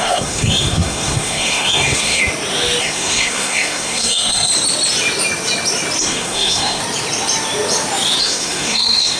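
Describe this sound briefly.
Small birds chirping and twittering in a busy chorus of short high calls.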